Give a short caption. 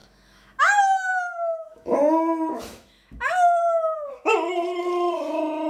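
Alaskan malamute howling and 'talking' in a string of drawn-out woo calls.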